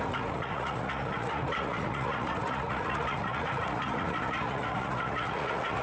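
Ship's mooring winch machinery running with a steady mechanical drone while the crewman works its controls.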